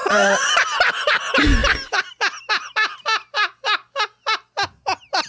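A man laughing hard. It starts as a dense burst, then runs on as a long string of short "ha" pulses, about four or five a second, each dropping in pitch.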